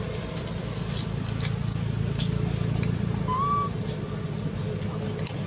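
Low steady background hum with scattered faint clicks and ticks, and one short rising squeak from an animal about three and a half seconds in; a sharper click comes near the end.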